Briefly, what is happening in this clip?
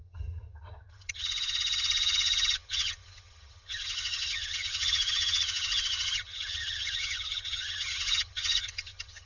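Heavy-duty leather sewing machine stitching two layers of a leather holster together.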